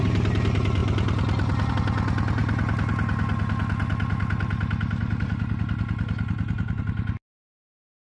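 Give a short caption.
Two-wheel walking tractor's single-cylinder diesel engine running steadily under load while ploughing, with a rapid, even pulse.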